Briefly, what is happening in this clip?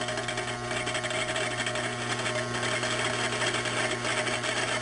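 Homemade three-phase induction motor with a small coffee-can rotor switched on.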